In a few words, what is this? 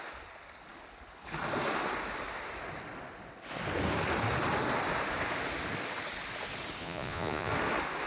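sea waves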